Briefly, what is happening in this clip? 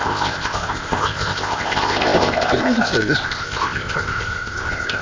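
Water from a kitchen sink's pull-out sprayer running over a wet dog's coat and splashing into a stainless steel sink: a steady hiss with a thin high tone running under it.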